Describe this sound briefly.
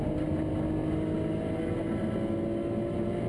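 BMW E36 M3 race car's straight-six engine at racing speed, heard from inside the cabin. Its pitch climbs steadily.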